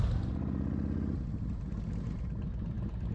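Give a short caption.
Harley-Davidson V-twin motorcycle engine running.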